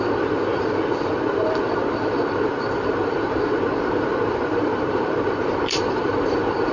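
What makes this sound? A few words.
handling noise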